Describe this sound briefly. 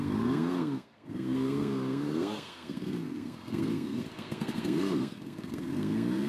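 Dirt bike engine revving hard in repeated bursts.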